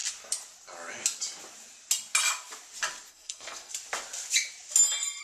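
Metal spatula scraping and clicking against a glass baking dish and plates as pieces of baked phyllo pie are lifted out and served, ending in a ringing clink near the end.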